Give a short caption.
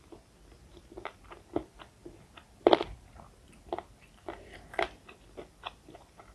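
Biting into and chewing crispy fried chicken: irregular sharp crunches of the fried crust, close to the microphone.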